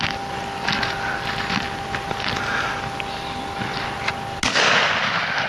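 A single shotgun shot about four and a half seconds in, fired at a bird flying high over the gun line, the loudest sound, followed by a rolling echo that fades over about a second. Faint scattered ticks before it.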